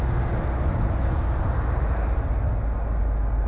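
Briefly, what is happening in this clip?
Car driving along a road, heard from inside: a steady low rumble of engine and tyres, with a faint engine note that drifts up and down with speed and a few brief swells of road noise.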